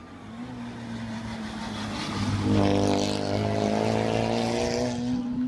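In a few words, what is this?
rally car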